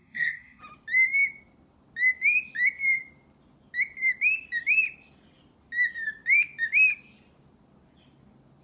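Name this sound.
bird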